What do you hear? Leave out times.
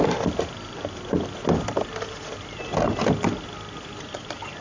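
Plastic fuse-box housing and wire connectors clicking and knocking as they are handled and pushed into a scooter's battery compartment.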